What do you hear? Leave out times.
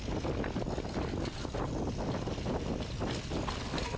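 Mountain bike riding a rocky dirt singletrack, heard from a handlebar-mounted action camera: wind buffeting the microphone, tyres on dirt and stones, and the bike rattling and clicking.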